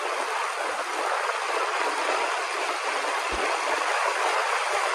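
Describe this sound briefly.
Steady rush of wind over the microphone, with road noise, on a bicycle descending at speed.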